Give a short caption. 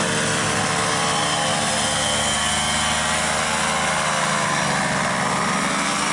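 Paramotor's small engine and propeller running steadily at high power.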